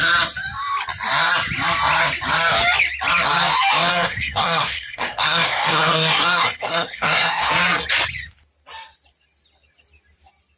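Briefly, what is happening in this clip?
Domestic geese honking over and over, their calls overlapping.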